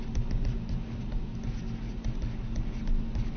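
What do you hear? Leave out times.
Stylus tapping and scratching on a tablet screen in quick, irregular clicks as words are handwritten, over a steady low hum.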